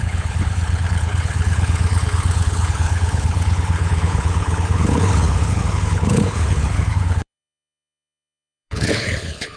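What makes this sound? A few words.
motorcycle engine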